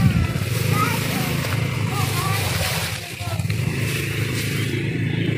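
Steady low hum of a small engine running, with faint, short, wavering higher-pitched sounds over it.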